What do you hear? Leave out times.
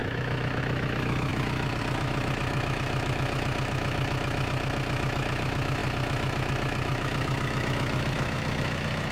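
New Holland TCE50 compact tractor's diesel engine idling steadily.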